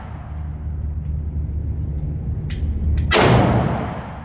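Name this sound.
gunshot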